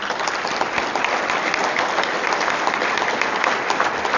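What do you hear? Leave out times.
Audience applauding, many hands clapping at once, starting suddenly.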